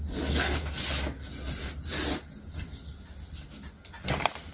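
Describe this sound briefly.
A felt-tip marker scratching across kraft paper along a metal ruler in a few short strokes, with light clicks and paper rustle as the ruler and sheet are shifted.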